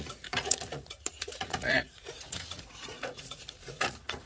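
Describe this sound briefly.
Irregular clicks, taps and light rattles of hands handling a switch and wiring connectors under a car's steering column.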